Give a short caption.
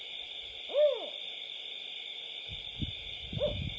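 An owl hooting.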